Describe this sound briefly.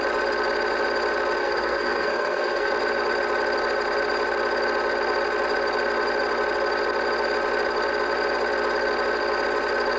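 Steady mechanical whir of an 8mm film projector running, the only sound on a silent home movie transferred to video.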